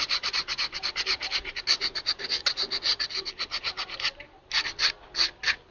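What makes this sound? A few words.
sanding block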